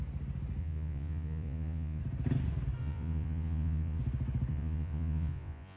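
An engine running close by with a rapid low pulsing, which stops sharply about five and a half seconds in.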